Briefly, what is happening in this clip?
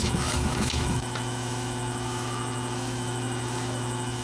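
Steady electrical mains hum.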